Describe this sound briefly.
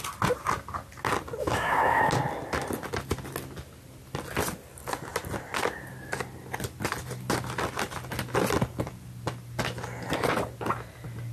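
A Blu-ray case and its packaging being handled: crinkling and tearing with scattered small clicks and knocks.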